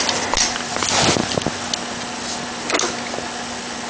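Light clicks and taps from an iPhone being handled and its screen tapped: a sharp click about half a second in, a few faint ticks after it, and another click near the end.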